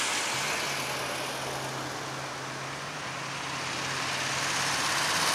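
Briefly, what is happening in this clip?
Classic cars driving past one after another at low speed, engines running and tyres on asphalt, the sound swelling as each car goes by.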